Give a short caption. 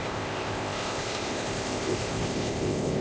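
Small ocean waves breaking and washing up a sandy beach: a steady rush of surf that swells and eases slowly.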